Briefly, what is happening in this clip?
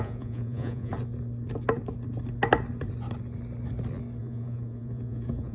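Scattered clicks and taps of sculpting tools and hands working polymer clay on a work surface.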